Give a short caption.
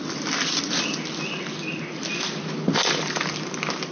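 Slow footsteps crunching on a gritty dirt and debris floor.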